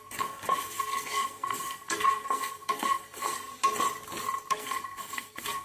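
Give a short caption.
A spatula stirring dry-roasted makhana (fox nuts) around a nonstick pan.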